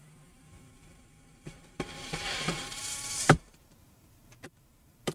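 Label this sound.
electric screwdriver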